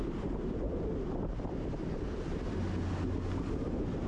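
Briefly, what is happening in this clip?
Steady, loud low rushing noise of a storm: wind buffeting the microphone over a rumble of city traffic.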